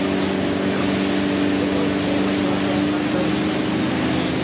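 Boat engine running steadily while under way, over a rush of wind and water; its note shifts slightly about three seconds in.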